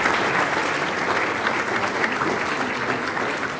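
Audience applauding: many hands clapping at once in a steady, even patter.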